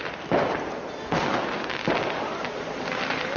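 Ground fountain firework hissing as it sprays sparks, with four sharp bangs spread through it.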